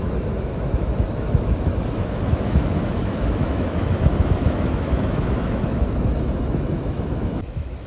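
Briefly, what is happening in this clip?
Mountain stream cascade: white water rushing steadily over and between granite boulders.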